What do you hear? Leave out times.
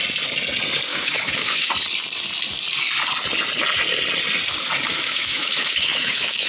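Water from a pump-fed irrigation hose gushing steadily onto the soil and splashing into a muddy puddle as it pools.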